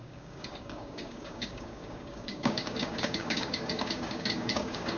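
A busy clatter of sharp clicks and knocks over a steady low hum, getting denser and louder about halfway through.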